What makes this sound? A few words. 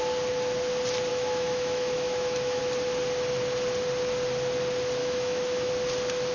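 tone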